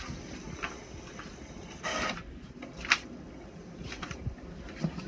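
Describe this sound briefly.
HP OfficeJet all-in-one inkjet printer running, fairly quiet: scattered mechanical clicks.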